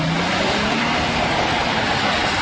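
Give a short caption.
2002 Audi S4's twin-turbo 2.7-litre V6 pulling under acceleration, heard from outside the car body under a heavy rush of road and wind noise.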